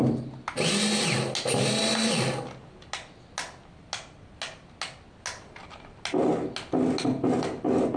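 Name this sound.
electric motor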